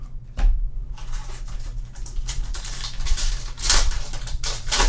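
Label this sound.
foil wrapper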